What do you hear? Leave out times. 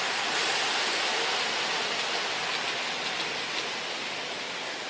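Weaver O gauge GG1 model locomotive and its thirteen passenger cars rolling along the track: a steady rushing noise of wheels on rail.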